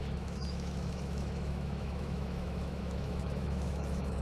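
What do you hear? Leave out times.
Tractor diesel engine running steadily close by, a continuous low drone with an even pitch.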